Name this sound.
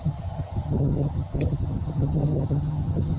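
lawn mower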